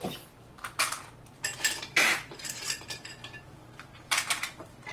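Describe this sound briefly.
Ice cubes and a drinking glass clinking among other kitchenware, in a string of separate sharp clinks as a drink is made.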